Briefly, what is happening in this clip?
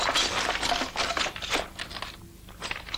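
Hurried footsteps crunching in snow.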